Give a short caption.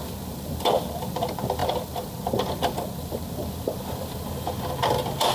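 Irregular sharp clicks and knocks of hard plastic as an HP LaserJet CP1025 colour laser printer's toner cartridge and casing are handled.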